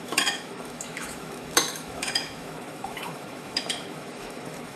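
A metal spoon clinking against a dish four or five times, light sharp clinks with a brief ring, over a faint steady hiss.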